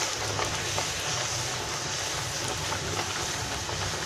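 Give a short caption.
Tomato masala poori deep-frying in hot oil: a steady sizzling and bubbling full of fine, fast crackles as the dough fries in oil heated well over a medium flame.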